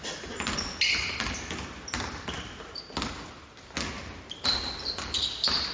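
Basketball being dribbled on a hardwood gym floor, a run of sharp bounces, with short high sneaker squeaks on the boards as players cut.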